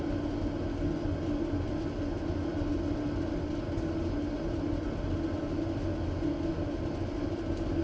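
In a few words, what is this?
oil furnace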